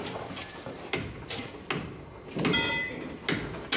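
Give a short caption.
Irregular metal clanks and knocks from steel parts and lifting chains being handled on a steam locomotive's frame.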